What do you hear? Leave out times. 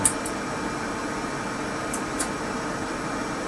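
Steady background hiss and hum with scattered small clicks and knocks as hands work on the metal amplifier chassis, its fuses and its test leads.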